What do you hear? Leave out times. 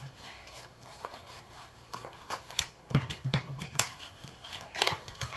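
Paper banknotes rustling and flicking as stacks of bills are handled and sorted by hand, with irregular soft taps.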